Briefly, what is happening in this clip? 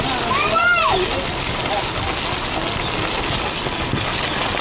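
Stinging nettle greens frying in a wok over a wood fire: a steady sizzle.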